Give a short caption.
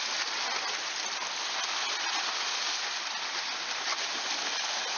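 Seawater washing and gurgling in and out among shoreline rocks, rising and falling with each small wave.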